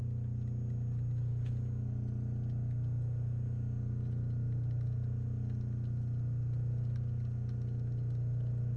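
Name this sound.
electric motor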